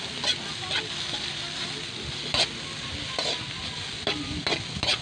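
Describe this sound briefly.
A metal spoon clinking and scraping against an aluminium wok as dried anchovies, onion and ginger are stir-fried. Frequent irregular clinks sit over a steady sizzle of frying.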